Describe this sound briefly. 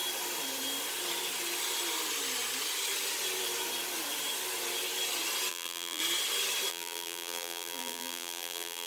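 Hoover Elite Rewind Plus bagless upright vacuum running on carpet as it is pushed back and forth: a steady whine and rush of air.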